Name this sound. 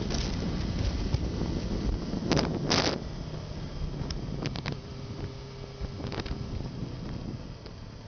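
motorcycle engine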